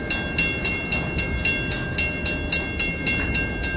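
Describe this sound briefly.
Freight cars rolling through a grade crossing, their wheels rumbling and clacking on the rails. Over them the crossing's WCH mechanical bell rings in fast, even strokes.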